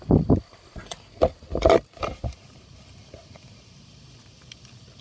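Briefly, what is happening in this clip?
Handling noise of a phone being set down on the ground.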